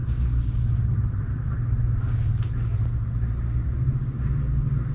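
A steady low mechanical hum, with a faint click right at the start.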